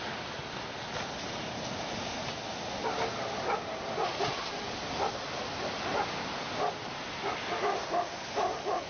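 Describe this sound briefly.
Small ocean waves breaking and washing up the beach in a steady wash of surf.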